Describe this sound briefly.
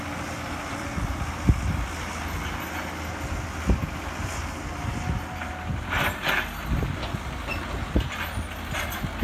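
JCB 3CX backhoe loader's diesel engine running steadily under load as its front bucket pushes and levels soil.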